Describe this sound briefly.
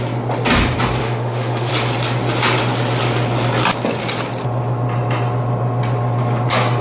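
Handling sounds over a steady low hum: a door, a plastic bag being handled, and a metal spring mousetrap set down on the floor.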